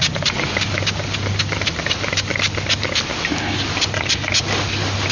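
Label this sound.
spray bottle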